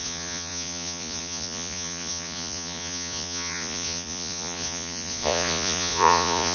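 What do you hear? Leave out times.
Chopped red amaranth leaves cooking in water in an aluminium kadai, a faint steady hiss of the pan simmering.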